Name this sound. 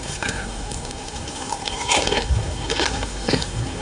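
popcorn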